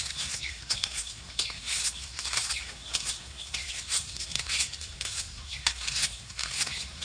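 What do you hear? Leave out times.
Knife blade slicing the rind off a small wild pineapple.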